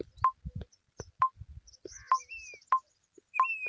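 Phone touchscreen tap sounds: six short, sharp clicks at uneven gaps of about half a second to a second as buttons are tapped over and over. A faint high chirp falls in pitch twice in the second half.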